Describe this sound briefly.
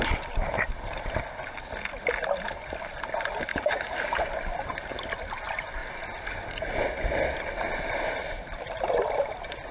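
Muffled underwater sound from a camera held beneath a river's surface: a steady watery rush with swelling, gurgling surges and a couple of sharp clicks or knocks.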